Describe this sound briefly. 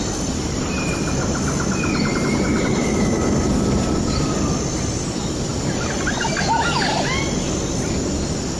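Outdoor ambience: small birds chirping and trilling now and then over a steady low rumble.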